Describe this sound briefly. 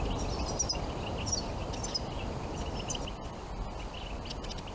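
European goldfinches calling with many short, high chirps.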